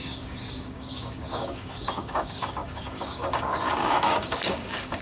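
Small birds chirping repeatedly in the background while hands work a rubber breather (PCV) boot onto a lawnmower engine: faint rubbing and small clicks, with one sharp click just before four and a half seconds in.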